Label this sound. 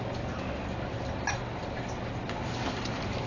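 paper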